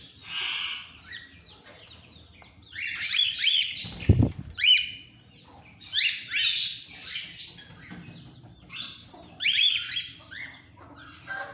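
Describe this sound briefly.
A flock of cockatiels calling: many shrill chirps and harsher squawks overlapping in quick succession.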